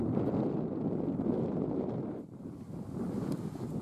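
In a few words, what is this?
wind noise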